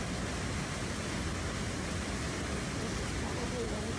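Sol Duc Falls, a waterfall pouring through a rocky gorge in several channels: a steady, loud rush of falling water.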